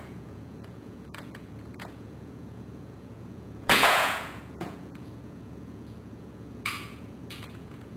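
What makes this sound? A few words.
airsoft rifle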